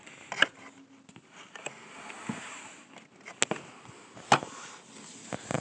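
Handling noise from a phone being picked up and moved about: a few sharp knocks and clicks, with a short rustle near the end.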